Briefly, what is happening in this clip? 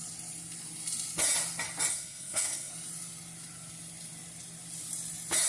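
Vegetables sizzling in a frying pan, a steady hiss.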